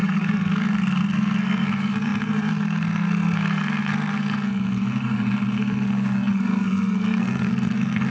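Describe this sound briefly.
DJI Phantom quadcopter's electric motors and propellers humming steadily in flight, as heard by the camera mounted on the drone itself.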